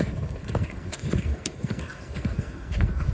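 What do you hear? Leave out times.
Footsteps of a hiker walking downhill over a dirt trail strewn with dry fallen leaves, each step a short crunch with a low thud, at a steady walking pace.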